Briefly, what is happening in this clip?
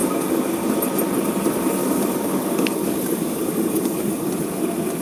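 Car driving at low speed along a wet road, heard from inside the cabin: a steady hum of the engine and tyres.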